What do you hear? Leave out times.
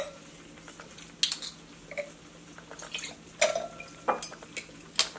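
Glass wine bottle and stemmed wine glass being handled on a stone countertop: a scattered series of light clinks and knocks.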